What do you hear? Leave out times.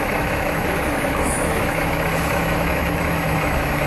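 Steady engine noise from a stuck semi-truck and the car towing it on ice.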